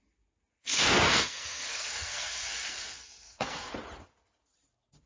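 A firework rocket launches about half a second in with a sudden loud hiss that carries on for a couple of seconds and fades. It then bursts with a sharp bang and brief crackling, and two small pops follow near the end.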